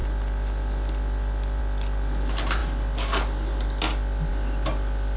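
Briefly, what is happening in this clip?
Steady low electrical hum under a few short clicks and scrapes as pieces of lava rock and a glue tube are handled.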